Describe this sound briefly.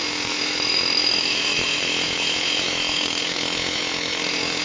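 Pneumatic air hammer rattling against the hat of a 2008 Suzuki XL7's front brake rotor, which is rust-frozen to the hub, vibrating it loose. It runs continuously.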